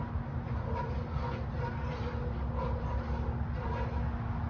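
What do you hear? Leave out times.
Steady low outdoor rumble with a faint hum.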